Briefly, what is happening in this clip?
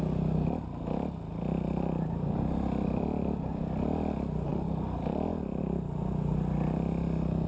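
Enduro dirt bike engine running as the bike is ridden along a rough trail, its revs rising and falling with the throttle, with occasional knocks and rattles from the bike over bumps.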